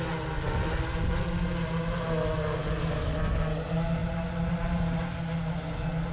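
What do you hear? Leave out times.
Sky-Hero Spyder 6 hexacopter hovering: its six T-Motor MN 4120 motors and APC 16x5.5 propellers make a steady hum, with higher tones that waver slightly in pitch as the motors adjust.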